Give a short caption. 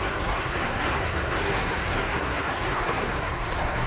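Freight train container wagons rolling past close by: steel wheels on the rails make a steady rumble, with many faint clicks from the wheels running over the track.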